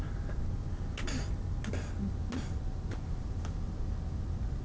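A handful of short, sharp taps and clicks from hands striking together and against the body, the loudest about a second in, over a steady low hum.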